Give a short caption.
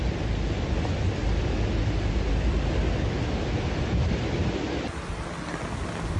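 Heavy rain and floodwater rushing through a street, a steady loud hiss with a low rumble underneath.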